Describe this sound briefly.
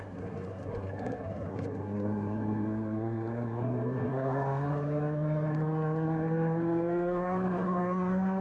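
Toyota AE86 Trueno's 4A-GE twin-cam four-cylinder engine heard from inside the cabin.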